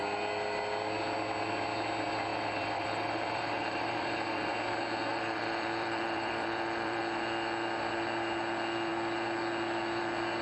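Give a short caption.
X-UAV Talon RC plane's electric motor and pusher propeller, a steady loud whine in flight.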